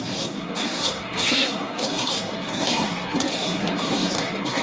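Hand rubbing and squeezing a crumbly rava-and-besan laddu mixture in a stainless steel bowl, a continuous gritty rustle with the fingers scraping the steel. One louder scrape comes about one and a half seconds in.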